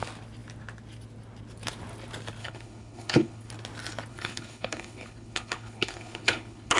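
Tarot card decks handled and set down on a tabletop: scattered light taps and card rustles, a louder knock about halfway through and a quick run of taps near the end, over a steady low electrical hum.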